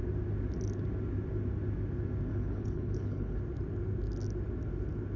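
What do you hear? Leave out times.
Passenger ferry's engines running under way, a steady low drone with a fainter steady hum above it.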